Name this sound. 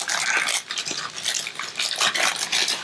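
rustling packaging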